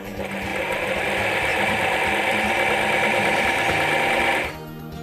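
Janome 381 portable zigzag sewing machine running steadily for about four seconds, then stopping abruptly, as it stitches the third step of a buttonhole.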